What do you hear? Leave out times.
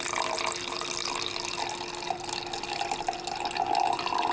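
A cocktail poured from a stainless steel cocktail shaker into a wine glass: a few small metal clicks.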